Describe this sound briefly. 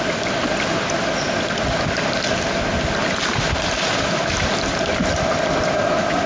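Toque macaques splashing as they wrestle in shallow river water.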